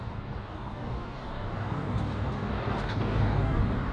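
Low steady rumble of a car and the surrounding street traffic, heard from inside the car, with a few faint clicks.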